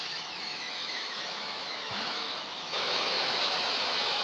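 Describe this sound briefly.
Palm kernel nut elevator and mill machinery running with a steady loud noise and high squeaking glides.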